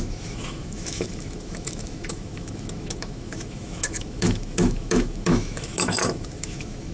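Small metal pin punch clicking and knocking against a plastic toy robot's shoulder joint while a hinge pin is forced out. A couple of light clicks near the start, then a run of about six sharp knocks between about three and a half and six seconds in.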